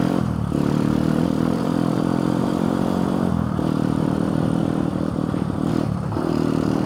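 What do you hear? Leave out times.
Motorcycle engine under way, its pitch rising and falling as it is throttled up and eased off again and again, with short drops in between.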